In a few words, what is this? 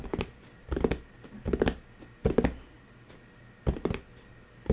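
cardboard box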